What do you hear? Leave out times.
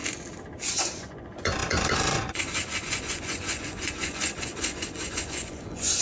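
Salt and sugar granules shaken from plastic containers onto a metal spoon and tipped into a stainless steel pot, a continuous fine rasping and ticking.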